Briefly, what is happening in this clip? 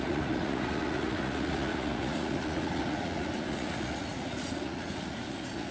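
Double-stack intermodal freight cars rolling past on steel rails, the wheels rumbling and clattering over the track.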